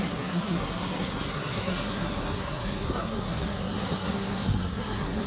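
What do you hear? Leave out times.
Road traffic passing.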